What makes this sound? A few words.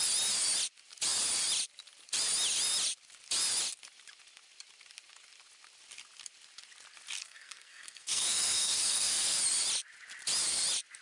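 chainsaw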